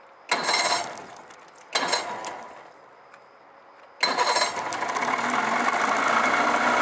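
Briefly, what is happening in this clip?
Johnson 25 hp two-stroke outboard running.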